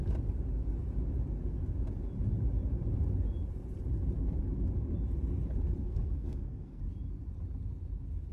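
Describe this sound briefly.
A car being driven, heard from inside the cabin: a steady low engine and road rumble. The engine note rises and falls now and then with the car's speed.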